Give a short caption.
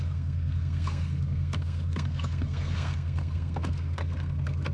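A boat motor drones steadily at a low pitch, with small water splashes and knocks against the kayak's hull.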